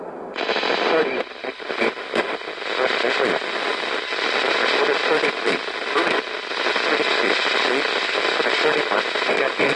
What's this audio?
I recorded a radio that was on no particular station hence the static :)